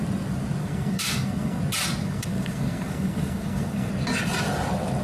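Steel spoon scraping cooked basmati rice out of a stainless steel mesh strainer into a pan of masala: two sharp clatters of metal on metal about a second apart, a small tick, then a longer scrape near the end, over a steady low hum.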